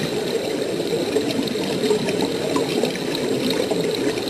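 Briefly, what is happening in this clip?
Steady bubbling and rushing of air and water, as heard underwater around a diving helmet that is venting its air supply.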